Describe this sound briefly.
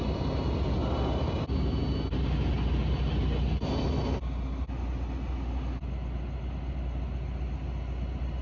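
Siemens Charger SC-44 diesel-electric locomotive standing at a platform with its engine idling: a steady low hum with engine tones.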